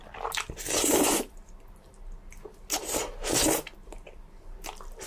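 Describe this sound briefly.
Close-miked eating sounds from a meal of jjajangmyeon, jjamppong and kkanpunggi.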